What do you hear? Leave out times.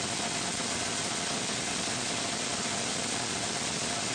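3D-printed Rotating Detonation Rocket Engine combustor firing at steady thrust: a loud, even rushing noise with a steady tone held under it, with no change in pitch or level.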